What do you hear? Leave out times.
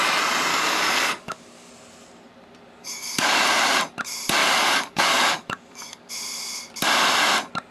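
Handheld gas torch fired in repeated bursts of hissing flame while heating solder onto a flex-drive cable fitting.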